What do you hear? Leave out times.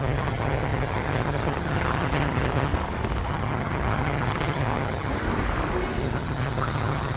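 City street ambience: road traffic running along a busy street, with wind buffeting the microphone.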